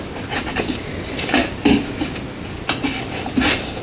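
A few faint, light clicks and taps from hands turning a Tecumseh HM80 engine's flywheel and handling the ignition coil and a folded index card while the coil's air gap is set; the two clearest clicks come about one and a half seconds in, close together.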